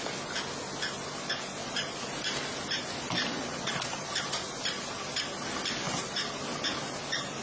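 A quick, even run of faint clicks, with sharper, louder clicks about three and four seconds in and twice near the end.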